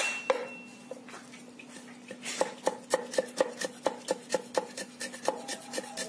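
Cleaver chopping garlic on a chopping block: a few separate strokes at first, then a quick, even run of chops at about five a second from about two and a half seconds in.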